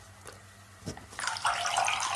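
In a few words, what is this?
pouring liquid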